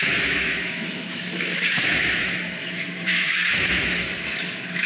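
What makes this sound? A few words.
rattles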